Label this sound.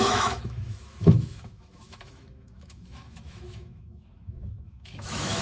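power drill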